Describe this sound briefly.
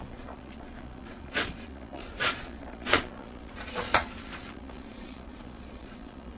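Hand-operated French fry cutter pressing potatoes through its blade grid: a series of separate sharp clacks and knocks.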